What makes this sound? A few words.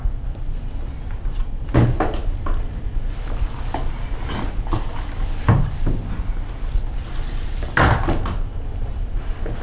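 knocks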